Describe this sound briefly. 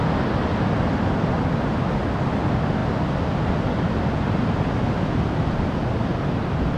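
Steady noise of ocean surf breaking.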